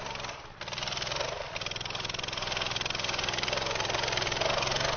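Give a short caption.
Small pit bike engine revving under throttle as the bike pushes through deep snow.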